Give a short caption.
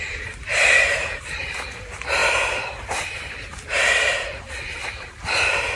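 A woman breathing hard while exercising.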